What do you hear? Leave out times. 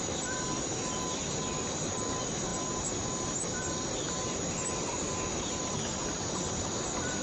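Rainforest cicadas singing in a continuous, steady high-pitched drone, with a few brief sharp clicks scattered through.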